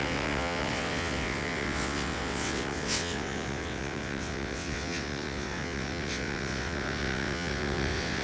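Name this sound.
ambient noise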